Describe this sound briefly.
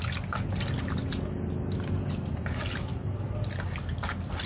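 Wet dripping and squelching of marinade as handfuls of marinated pork trotter pieces and vegetables are lifted from a bucket and packed into a bamboo tube, with many small scattered clicks and splashes.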